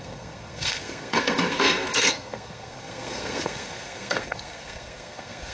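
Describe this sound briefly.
Metal utensils clinking against stainless steel camp bowls and plates.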